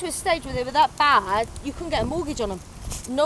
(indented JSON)
{
  "title": "Walk Three: Houses with metal frames",
  "date": "2010-10-04 16:44:00",
  "latitude": "50.39",
  "longitude": "-4.10",
  "altitude": "72",
  "timezone": "Europe/London"
}